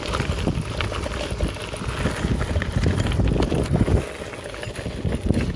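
Wind buffeting the microphone while a mountain bike rolls over a gravel track, its tyres crunching on the stones and the bike rattling. A loud, uneven rumble that dips briefly about four and a half seconds in.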